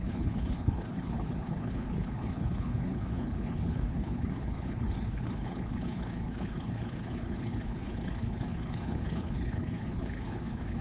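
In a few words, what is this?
outboard motor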